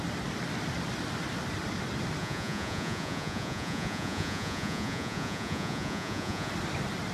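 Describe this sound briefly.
Steady rushing of a river in flood, brown water running high and fast and pouring over a weir.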